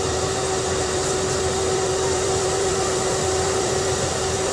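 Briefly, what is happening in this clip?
Vermeer 16-ton horizontal directional drilling rig running steadily, a constant machine drone with a steady whine on top.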